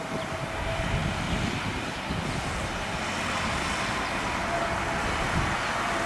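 Airbus A320neo-family airliner with CFM LEAP-1A engines on final approach: a steady engine drone with a thin whine, growing slightly louder near the end, under gusty wind rumbling on the microphone.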